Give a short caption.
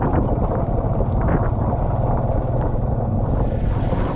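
Motorcycle engine of a tricycle running steadily under way, with wind buffeting the microphone.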